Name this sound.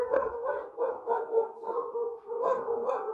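dog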